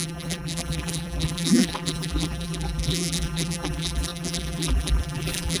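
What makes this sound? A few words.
sizzling food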